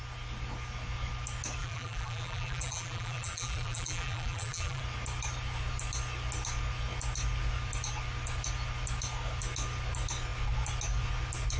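Computer mouse button clicking, many clicks in close pairs, about two dozen over some ten seconds as words are picked up and dropped, over a steady low electrical hum.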